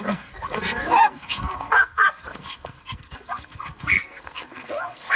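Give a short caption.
Pomeranians yapping.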